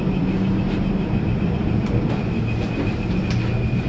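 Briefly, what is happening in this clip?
Vintage electric tram running along the track, heard from the driver's cab: a steady rumble of wheels and running gear with a faint steady whine and scattered clicks.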